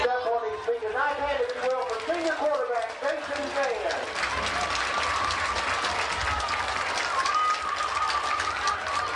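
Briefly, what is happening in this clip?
Indistinct public-address voice over outdoor stadium loudspeakers, in phrases with pauses, over a general hubbub.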